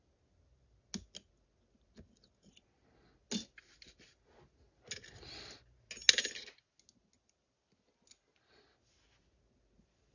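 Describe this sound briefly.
Small metal lock-picking tools clicking and clinking against a lock cylinder in a vise, as picks are withdrawn and swapped.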